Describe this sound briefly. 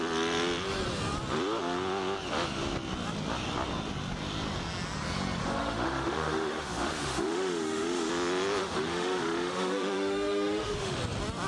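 Yamaha motocross bike engine heard from on board, revving up and falling off again and again as the throttle is worked, over steady wind noise.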